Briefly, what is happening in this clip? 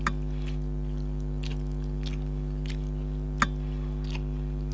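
Close-miked chewing and wet mouth sounds of someone eating rice and curry by hand, with scattered sharp smacks and clicks.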